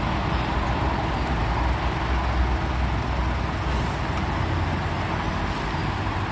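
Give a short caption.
Steady low rumble of background road traffic, with a faint constant hum.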